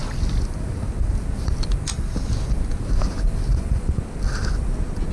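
Wind rumbling on an action camera's microphone, with a few sharp clicks and knocks about one and a half seconds in and again about three seconds in, during close-in handling of a hooked bass at the water's edge.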